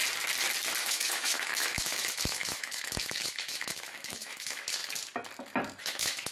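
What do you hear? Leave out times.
Aerosol spray-paint can spraying paint.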